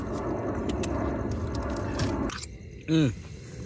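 Water glugging from a plastic bottle as a man drinks from it, for about two and a half seconds, then a short vocal sound falling in pitch.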